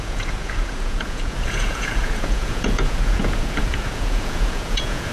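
Kayak on the water: scattered small clicks and knocks of paddle and gear against the plastic hull, with two sharper knocks about two and a half seconds in, over a low rumble.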